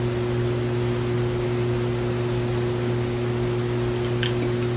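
Steady low electrical hum over faint hiss, with one faint tick about four seconds in.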